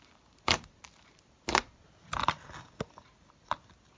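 Thick slime being squeezed and pressed by hand, giving about five sharp pops and crackles spread over a few seconds.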